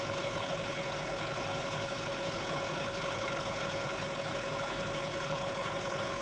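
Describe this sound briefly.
Vertical milling machine running a 3/4-inch end mill along the edge of a cast iron straight edge, making a steady mechanical running sound.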